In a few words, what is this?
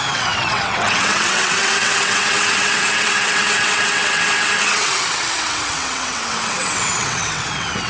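grinder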